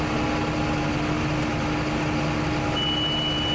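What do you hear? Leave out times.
John Deere 8100 tractor's six-cylinder diesel engine running steadily, heard from inside the cab, while pulling a John Deere 466 baler along a windrow.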